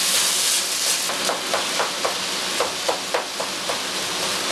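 Minced meat and ham sizzling in a pot as it is stirred with a wooden spatula. The spatula knocks against the pot in a run of quick taps, about three or four a second, from about a second in.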